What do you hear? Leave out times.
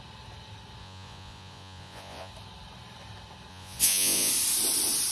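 Gravity-feed spray gun spraying clear coat.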